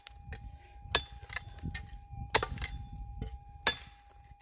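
Pick chopping into hard, stony ground to dig out a deep metal-detector target. Three heavy strikes come about a second and a half apart, with lighter knocks and clinks of stones between.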